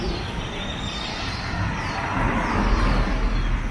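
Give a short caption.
Road traffic: a steady rumble of cars and motorbikes, with several vehicles swelling louder as they pass.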